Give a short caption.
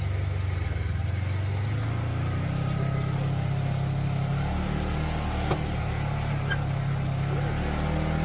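ATV engine running steadily while under way.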